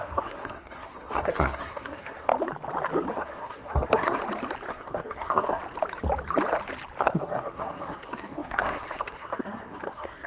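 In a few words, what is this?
kayak paddle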